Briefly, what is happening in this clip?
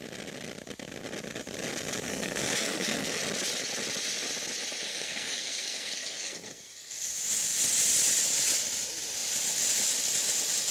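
WECO Zauberwürfel ground firework burning.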